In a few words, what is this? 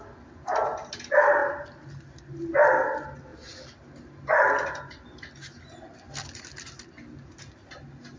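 dog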